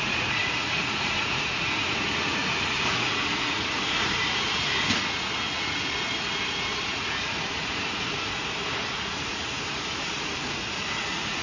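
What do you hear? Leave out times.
Steady machinery noise of a woodworking panel factory, with a faint high whine and a few sharp knocks.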